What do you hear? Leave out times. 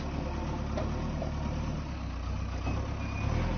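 JCB 3DX backhoe loader's diesel engine running steadily.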